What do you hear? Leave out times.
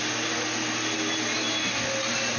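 A steady rushing background noise with faint voices underneath and a few soft knocks.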